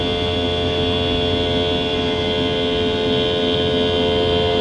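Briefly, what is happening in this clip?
Jet airliner's turbofan engine at takeoff thrust, heard inside the cabin beside it: a steady whine with a strong hum and high tones over a low runway rumble.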